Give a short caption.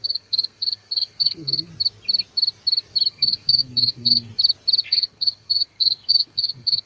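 Black francolin chick peeping.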